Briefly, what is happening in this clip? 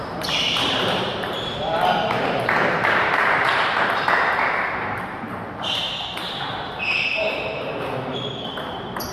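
Table tennis ball clicking on rubber-faced paddles and the table during rallies, each hit with a short high ping, in a large hall, with voices talking in between.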